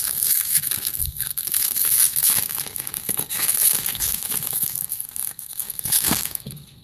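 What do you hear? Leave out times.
Foil wrapper of a Select Footy Stars trading card pack being torn open and crinkled by hand: a dense, crackling rustle with several louder rips.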